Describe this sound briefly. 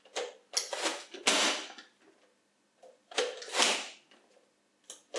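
Push-down plastic vegetable chopper dicing onion.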